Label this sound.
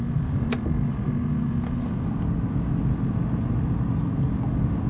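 boat motor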